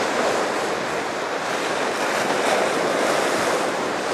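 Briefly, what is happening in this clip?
Rough sea and surf washing, with wind buffeting the microphone. The rush swells louder several times and has no clear engine note.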